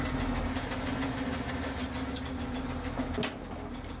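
Delta band saw running and ripping through an Osage orange bow stave: a steady motor hum under the rasp of the blade in the wood. About three and a half seconds in comes a brief sharp knock, after which the cut runs quieter.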